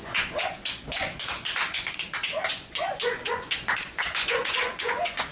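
A dog barking in short, quick yaps, two or three a second, over a scatter of sharp clicks or taps.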